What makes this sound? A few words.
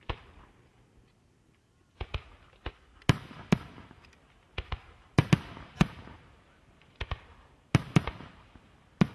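fireworks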